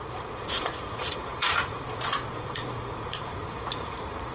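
Close-up crunching of a cooked lobster's thin walking leg as it is bitten and chewed to get at the meat: a series of short sharp shell cracks and mouth clicks, the loudest a little under one and a half seconds in.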